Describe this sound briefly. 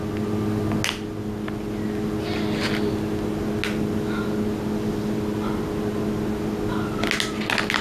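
Clear plastic sleeve of a washi tape pack crinkling as it is handled: a couple of single crackles.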